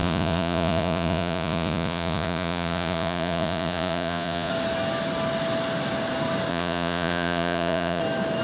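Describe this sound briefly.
Jet airliner engines running on the runway: a steady rushing noise with a constant high whine through it.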